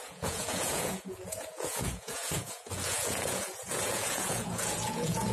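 Plastic courier bag rustling and crinkling in irregular bursts as it is handled and turned over.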